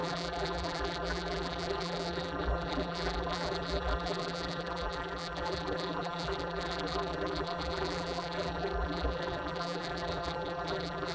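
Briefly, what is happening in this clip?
Eurocopter EC135 air ambulance helicopter running on the ground with its rotors spun up before lift-off: a loud, steady turbine whine over the rotor noise, unchanging throughout.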